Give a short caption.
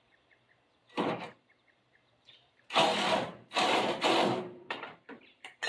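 Metal frame parts handled and worked into place under a van.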